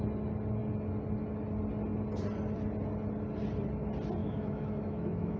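Cabin noise of a BKM trolleybus under way: a steady rumble with a constant electric hum. Three short clicks or rattles come about halfway through.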